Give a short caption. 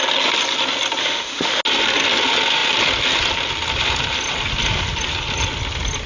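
Cooking water pouring and splashing out of a large aluminium pot of boiled eggs as it is tilted to drain.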